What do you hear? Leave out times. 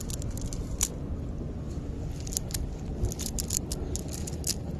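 Hands working through a wet cast net lying on weeds.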